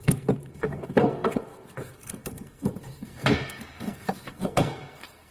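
Irregular knocks, clunks and scrapes as a rear strut and coil spring assembly is worked out of the wheel well, bumping against the suspension and body. The strongest knocks fall about one and a half, three and a half and four and a half seconds in, and it goes quieter near the end.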